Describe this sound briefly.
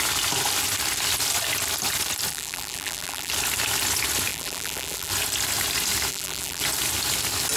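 Sliced onions and green peppers sizzling in hot oil in a frying pan, a steady hiss that slowly eases off. A metal fork stirs the vegetables.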